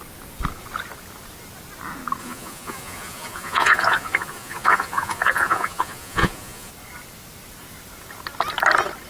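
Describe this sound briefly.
Sea water sloshing and splashing around a camera held at the water's surface, in irregular short bursts with near-quiet gaps between them.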